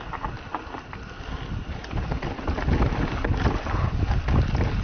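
Mountain bike descending a dusty, rocky dirt trail at speed: wind rushing over the microphone, tyres on dirt and loose rock, and the bike rattling and clicking over bumps. It gets louder about three seconds in.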